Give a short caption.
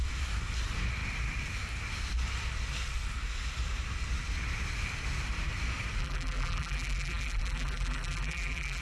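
A kiteboard planing over choppy water: steady wind rumble on the microphone and rushing water, with a few sharp thumps as the board hits chop.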